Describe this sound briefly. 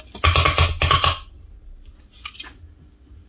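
Clicks, knocks and a short clatter of power-planer parts being handled and fitted together by hand, as an armature and housing covers are set into place.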